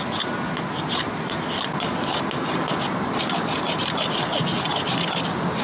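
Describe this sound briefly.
A large saw-backed survival knife scraping and sawing wood to shape bow-drill parts.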